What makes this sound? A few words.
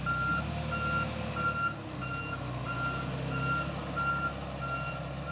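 reversing alarm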